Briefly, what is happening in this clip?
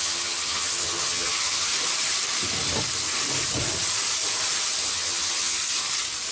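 Mashed tomatoes hitting hot oil and fried onions in a stainless steel kadai.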